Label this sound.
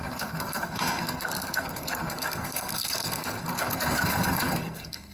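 sewing machine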